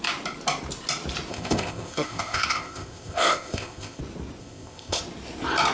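Small clicks and taps of a screwdriver and screws working against a clear plastic robot collar assembly as a screw is tightened, with a brief louder scrape about three and a half seconds in.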